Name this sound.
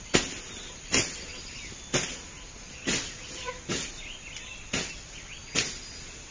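grass cutting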